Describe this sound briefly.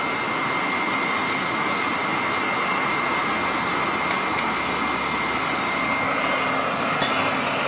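Electric blower forcing air into a charcoal furnace that is melting aluminium: a steady rush of air with a high motor whine.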